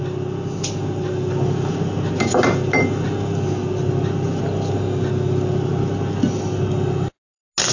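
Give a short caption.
Wooden fork knocking and scraping against a nonstick frying pan as boiled potato pieces are turned in oil.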